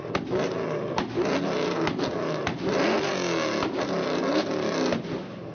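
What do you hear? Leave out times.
Muscle-car engines held on a two-step launch limiter, revving hard against the limiter with rapid popping and banging from the exhaust.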